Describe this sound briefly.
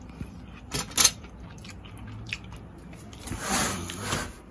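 Biting into and chewing an ear of sweet corn on the cob.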